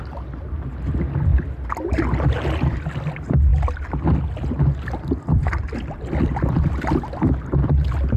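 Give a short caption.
Water lapping and splashing against the bow of an inflatable stand-up paddleboard as it moves over small waves, with irregular splashes, under a steady rumble of wind on the microphone.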